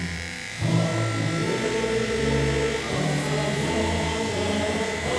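Electric hair clippers buzzing steadily as they cut through hair.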